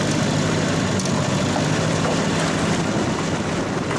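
Small tiller-steered outboard motor running at a steady, even pitch while trolling, with a wash of wind and water around the boat.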